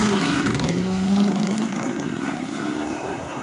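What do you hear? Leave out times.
Car engines revving hard as the cars launch from a standing start in a street drag race.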